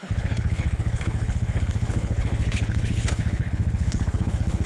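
Adventure motorcycle engine starting suddenly about a third of a second in and running at a steady, evenly pulsing idle, with a few faint clicks over it.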